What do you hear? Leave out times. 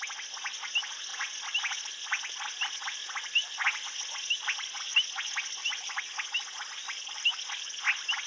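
Night chorus of many frogs giving rapid, overlapping short clicks and chirps, over a steady high insect drone.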